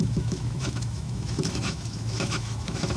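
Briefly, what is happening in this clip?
Irregular rustling with scattered clicks and knocks as a wiring harness, plastic connectors and a rear-washer hose are handled and pulled through the tailgate's wiring channel, over a low steady hum.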